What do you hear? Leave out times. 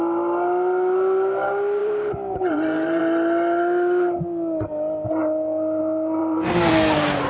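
Porsche 911 GT3's naturally aspirated 4.0-litre flat-six revving hard on track.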